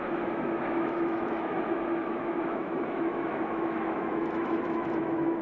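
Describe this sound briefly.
Boeing 747-400's four turbofan engines running loud through the landing roll after touchdown.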